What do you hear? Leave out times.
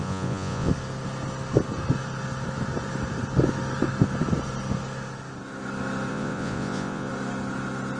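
Steady machine hum with several held tones.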